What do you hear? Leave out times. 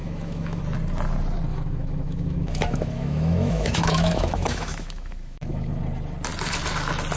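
A car creeping forward with its engine running low and steady while its tyre crushes things.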